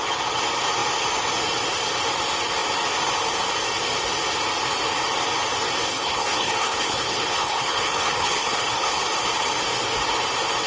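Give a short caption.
Upholstery extractor's vacuum motor running steadily, a loud even hiss of suction with no break, as fabric seats are extracted.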